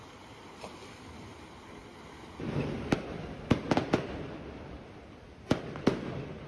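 Surf washing among shore rocks, then, about two seconds in, daytime fireworks bursting: about seven sharp bangs, several in a quick cluster and two more a second and a half later.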